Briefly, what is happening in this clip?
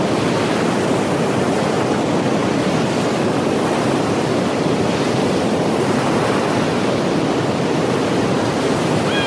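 Small river waves breaking and washing onto a sandy shore: a steady rushing of water.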